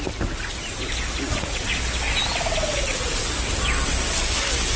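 Outdoor wildlife ambience of small birds chirping over a low steady rumble, with a falling run of rapid notes about two to three seconds in.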